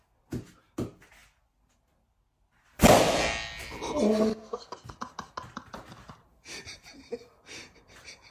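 Two quick soft whacks of a foam pool noodle, then a much louder sudden hit about two and a half seconds in with a ringing tail that fades over a second or so, followed by scattered lighter knocks and breathing.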